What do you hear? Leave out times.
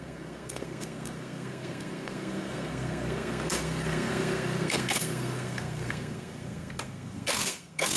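Cordless battery impact wrench hammering on a large nut of a scooter's CVT through a big socket.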